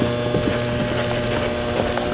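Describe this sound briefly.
Steady electrical mains hum made of several constant tones. Under it are faint hoofbeats of a horse loping and circling on arena dirt.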